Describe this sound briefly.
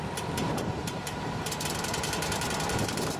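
1996 Chevy K1500 pickup running with a rapid, irregular clicking from the underside around the transfer case, which the owner suspects as the source; the U-joints are solid with no play.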